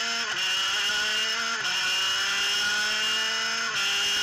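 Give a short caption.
Onboard sound of a superkart's twin-cylinder two-stroke engine at racing revs.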